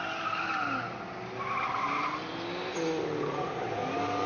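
A car driven hard through a cone course: the engine rises and falls in pitch as it revs, and the tyres squeal briefly in the turns, three times.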